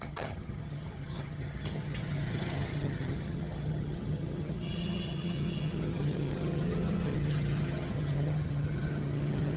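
A steady low engine rumble that grows louder about two seconds in and keeps going, with a few sharp clicks at the start and a brief high tone near the middle.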